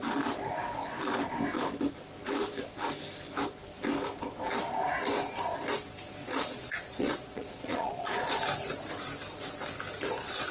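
Close-up chewing of thick, crunchy spiced pitta chips: a run of irregular crunches, fewer near the end.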